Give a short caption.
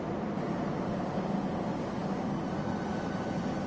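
Hitachi Class 395 Javelin electric multiple units running through a station.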